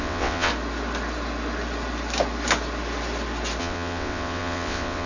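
Steady low background hum, with a few light clicks and rustles of cardboard as the flaps of a box are opened.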